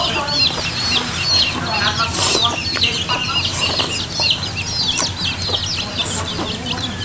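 Chickens clucking and cheeping, short high calls coming several times a second.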